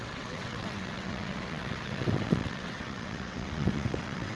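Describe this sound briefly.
An engine running steadily with a low hum, under outdoor wind noise.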